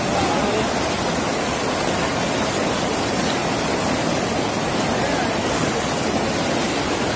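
Steady, unbroken rush of fast-flowing floodwater pouring across and over the edge of a road.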